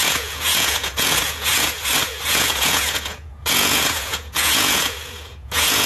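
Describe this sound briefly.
Ryobi cordless tire inflator's compressor motor starting and cutting out in many short, stuttering bursts, a 'wee wee wee' grunt.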